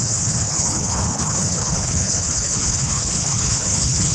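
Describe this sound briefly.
Wind buffeting the microphone as a steady, fluttering low rumble, with a continuous high-pitched hiss above it.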